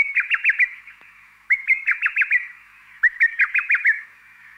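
A songbird singing: short phrases, each a brief note followed by a quick run of four or five falling whistled notes, repeated about every second and a half. A fourth phrase begins near the end.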